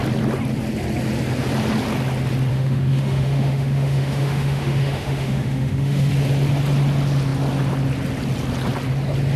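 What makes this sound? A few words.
waves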